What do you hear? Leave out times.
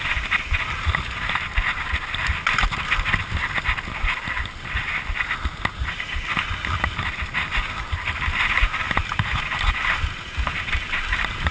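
Mountain bike ridden fast on dirt singletrack: wind buffets the microphone while the tyres roll over the dirt and the bike rattles, with frequent short knocks over bumps.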